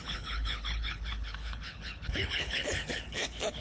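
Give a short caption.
Laughter after the joke: quick, repeated bursts of snickering and chuckling.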